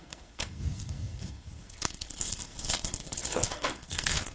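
Shiny foil wrapper of a Topps Chrome trading-card pack torn open and crinkled by hand, after a few light clicks of cards being handled.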